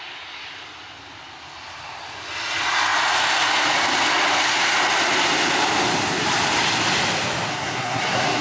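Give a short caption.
Airbus A319 jet engines on approach and landing.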